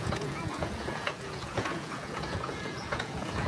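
The metal frame of a becak odong-odong ride cart rattling and clicking steadily as it rolls over paving blocks. The sound cuts off suddenly near the end.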